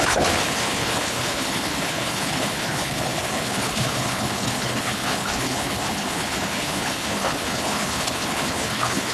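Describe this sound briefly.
Shower water spraying during a dog's bath in a small tiled shower, a steady hiss.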